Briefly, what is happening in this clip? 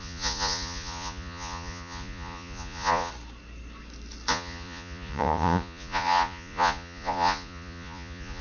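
Chef's knife chopping on a plastic cutting board.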